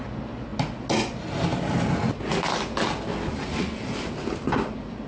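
A cardboard shipping box being handled and opened: a few sharp knocks, then a blade slitting the packing tape with a run of rasping scrapes, then the cardboard flaps folded open with a few light clicks.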